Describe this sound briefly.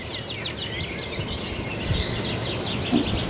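Countryside ambience fading in from silence and growing louder: many small birds chirping and calling over a steady high-pitched insect trill.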